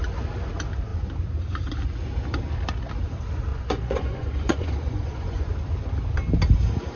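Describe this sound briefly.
Steady low rumble of wind and waves, with several light clicks and knocks as a metal mug fitted with a French press plunger and small canisters are handled and set into a steel lunch box.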